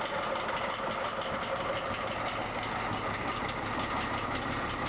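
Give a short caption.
Diesel engine of a 1991 International day-cab semi truck idling steadily with a rhythmic clatter.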